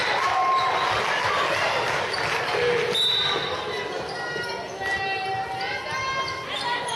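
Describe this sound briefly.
A handball bouncing on the sports-hall floor during play, amid high voices shouting and calling across the echoing hall.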